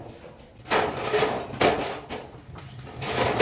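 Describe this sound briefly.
Metal ceiling-frame sections clanking and scraping against each other and the scaffold frames as they are handled and set in place.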